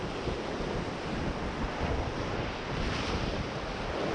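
Whitewater rapids rushing steadily around an inflatable raft, with wind buffeting the microphone.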